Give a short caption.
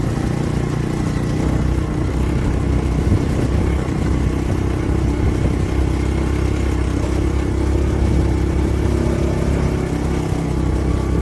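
Motorcycle engine running steadily while riding along at an even speed.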